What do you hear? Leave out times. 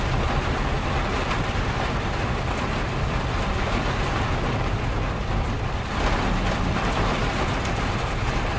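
Steady rain pattering on a window, with a low rumble of freeway traffic underneath.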